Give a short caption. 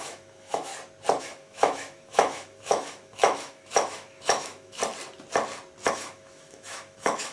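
Kitchen knife chopping green peppers on a wooden cutting board.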